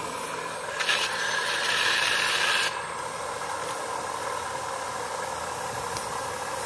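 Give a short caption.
Radio-controlled hydraulic scale Cat 336D excavator digging, its pump and motors running with a steady whine.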